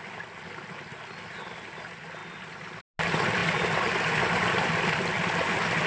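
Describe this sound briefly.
Headwater mountain stream running, a steady rush of water.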